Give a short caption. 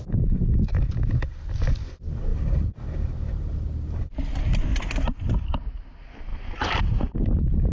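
Wind and jostling noise from a GoPro strapped to a Siberian husky's harness as the dog runs through brush and grass.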